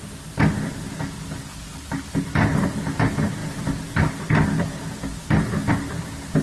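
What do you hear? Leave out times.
New Year's Eve firecrackers and fireworks going off.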